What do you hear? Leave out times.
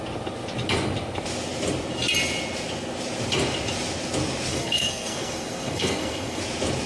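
Irregular metallic knocks and clinks as steel square-tube frame parts are handled and fitted together, over a steady factory hum.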